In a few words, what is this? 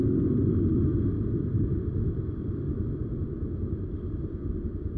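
motorcycle engine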